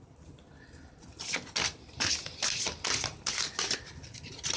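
Goddess Guidance oracle card deck being shuffled by hand: a string of short papery swishes and slaps, about two or three a second, starting about one and a half seconds in.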